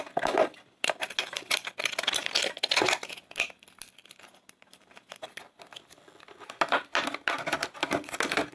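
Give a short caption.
Close-up hand-work sounds.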